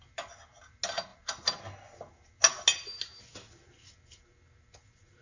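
Metal hand tools clinking and tapping against engine parts: a string of short, light metallic clicks, the loudest a little over two and a half seconds in, thinning out to faint ticks.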